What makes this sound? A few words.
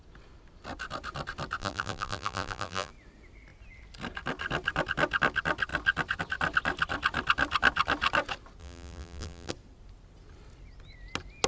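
stone saw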